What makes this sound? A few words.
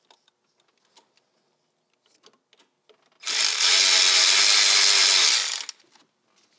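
power tool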